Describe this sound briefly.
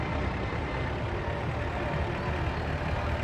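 Several vintage tractor engines running steadily as a column of tractors drives slowly past.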